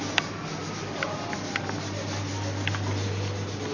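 Marker pen writing on chart paper pinned to a board: soft rubbing strokes with a few small ticks, over a steady low hum.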